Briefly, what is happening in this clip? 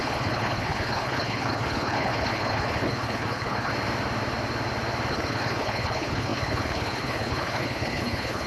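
Engine-driven portable band sawmill running, its band blade sawing lengthwise through a wooden beam. The sound is steady.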